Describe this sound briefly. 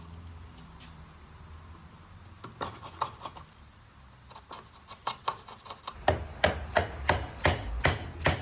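Hand woodworking on a hardwood tenon: scattered sharp taps and knocks of tool and wood.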